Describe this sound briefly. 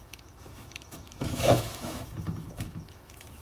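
Heavy aluminium cylinder heads being handled and shifted on a bench: scraping and rubbing of metal.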